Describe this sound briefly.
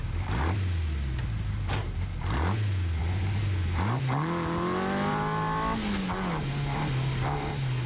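Reliant 750cc four-cylinder race engine in a small sports racer, heard from an onboard camera.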